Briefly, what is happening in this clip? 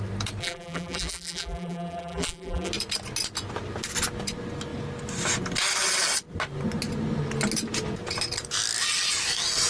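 An empty tin paint can and its metal lid being handled and fitted: scattered metallic clicks, taps and knocks.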